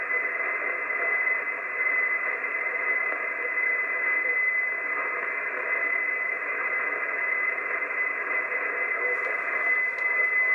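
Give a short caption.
Icom IC-751 HF receiver tuned to the 6516 kHz marine channel with no station transmitting: steady band-limited static hiss with a single steady high tone through it.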